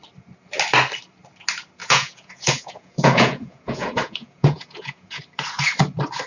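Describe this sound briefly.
Trading cards and their boxes and packaging being handled.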